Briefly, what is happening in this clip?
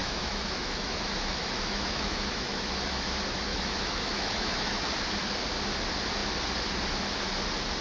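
Steady, even rushing of sea and wind streaming past the side of a cruise ship, heard from a cabin balcony.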